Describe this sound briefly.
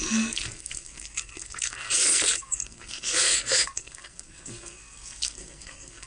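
Close-miked chewing of a person eating by hand.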